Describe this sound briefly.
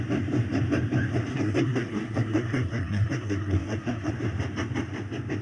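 Steam locomotive whistle giving two short blasts of several tones together.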